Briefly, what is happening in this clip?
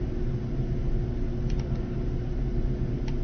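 A few scattered computer mouse clicks.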